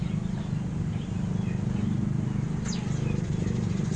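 A steady low hum with a few faint, short bird chirps, about two seconds in and again around three seconds.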